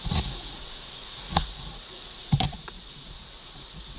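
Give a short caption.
Knife cutting an onion on a plastic cutting board.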